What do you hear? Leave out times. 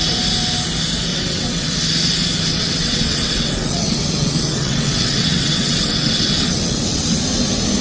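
Gas welding torch flame hissing steadily while aluminium is welded with a filler rod.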